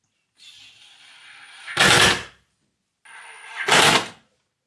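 Bosch Professional cordless driver driving two screws into a drawer slide rail, one after the other: each time the motor runs briefly, building up, then ends in a short loud rattle as the screw seats.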